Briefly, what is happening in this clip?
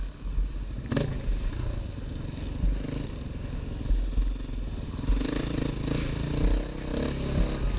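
Off-road motorcycle engine revving hard, its pitch rising and falling repeatedly as the rider works the throttle, heard close up from the bike itself, with a couple of sharp knocks.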